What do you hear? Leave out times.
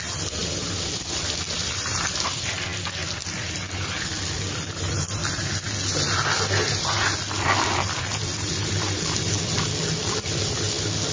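Water running and splashing steadily, with a low hum underneath.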